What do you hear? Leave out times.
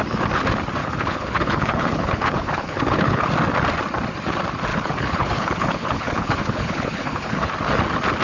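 Passenger bus driving on the road, heard from inside the cabin: steady engine and road noise with frequent small rattles and knocks.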